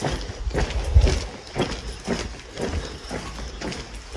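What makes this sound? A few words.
footsteps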